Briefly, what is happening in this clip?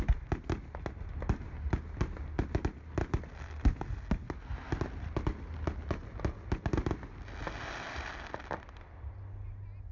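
Fireworks display.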